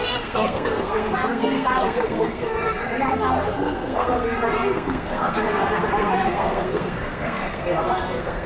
walking and listening to street sounds, Sunday afternoon early Summer, all cars have temporarily been removed from this section of the road, in order to create a big playground for kids of all ages, no traffic, no traffic noise, for an afternoon, this street has become a sonic utopia.
(Sony PCM D50, Primo EM172)
6 June 2021, ~16:00